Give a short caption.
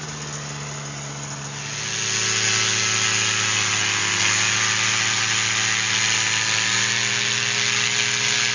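Powered parachute engine and propeller running as the craft flies past.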